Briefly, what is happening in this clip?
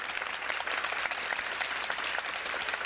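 Audience applauding: a few scattered claps in a brief hush.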